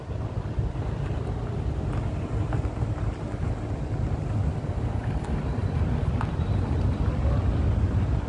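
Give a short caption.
A motor vehicle engine running steadily with a low hum.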